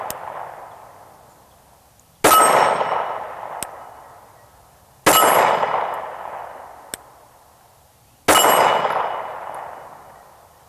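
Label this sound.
pistol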